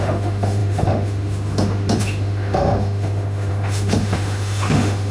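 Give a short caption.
Rope-ladder swing with wooden rungs in use as a child swings on it: faint scattered rubbing and light knocks of rope and wood, over a steady low hum.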